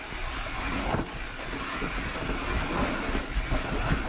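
Mountain bike rolling fast down a dirt singletrack: steady wind rush over the microphone and tyre noise, with the odd faint click and rattle from the bike.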